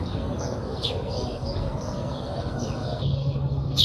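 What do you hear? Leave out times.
Swallows twittering as they fly overhead: many short, high chirps, faint against a steady background noise.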